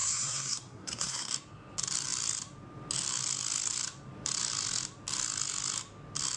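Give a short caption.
Small handheld rotary tool running with a steady whine while its abrasive bit grinds against the metal core of a 12 V water-pump motor's rotor to clean it. The grinding comes in repeated scraping strokes broken by short pauses, and each time the bit lifts off, the motor's whine briefly picks up speed.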